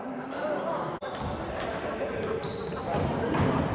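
Basketball bouncing on a hardwood gym floor and sneakers squeaking in short high chirps, with voices echoing in a large gym.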